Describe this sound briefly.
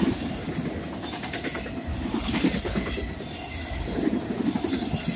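Freight train horn sounding as the Union Pacific diesel locomotive passes.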